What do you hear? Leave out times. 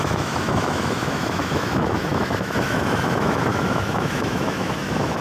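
Steady wind noise on the microphone over a running motorcycle engine and the surrounding road traffic, heard while riding on the motorcycle.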